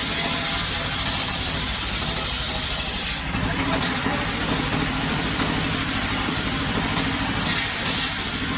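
Engine-driven circular saw bench running steadily, its large blade ripping timber boards. The hiss of the blade cutting wood comes and goes over the steady engine drone.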